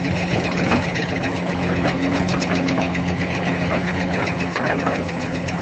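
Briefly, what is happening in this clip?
40-ton-class Kobelco SK480 excavator's diesel engine running steadily under load, with a fast, even clatter, while its single ripper tooth breaks up hard, rocky ground with scattered knocks of rock.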